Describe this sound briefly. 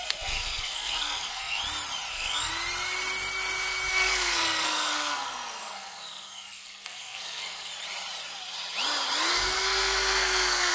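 Electric power drill boring into a wooden board, run in three bursts that each spin up to a steady whine. After it stops suddenly, a hand file rubs faintly on wood.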